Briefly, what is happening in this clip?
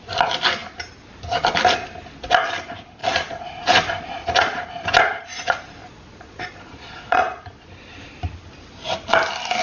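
Chef's knife chopping carrot and celery on a wooden cutting board: runs of quick knife strikes against the board, with short pauses between them.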